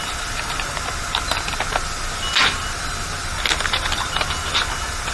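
Light clicks and rustling of soft-plastic baits, jig heads and a plastic bait packet being handled on a glass tabletop, with one sharper click about halfway through, over steady low background noise.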